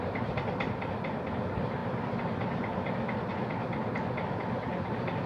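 A machine running steadily in the background, a constant whirr with a rapid, even clicking about five times a second.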